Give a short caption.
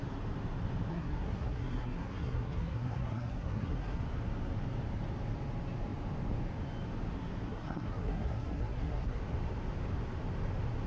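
Wind buffeting the camera's microphone on an open high-rise balcony.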